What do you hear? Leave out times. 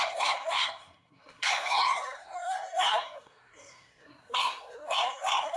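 Black pug howling and yowling in a string of wavering, drawn-out calls. Some calls are held long and others break into quick short yips.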